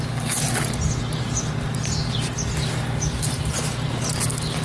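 Outdoor background: a steady low hum with faint, scattered small-bird chirps and a few light clicks.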